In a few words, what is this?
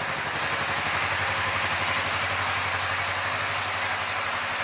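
motorcycle engine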